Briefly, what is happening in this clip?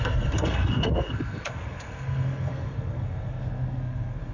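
Car doors being handled on a Honda Accord.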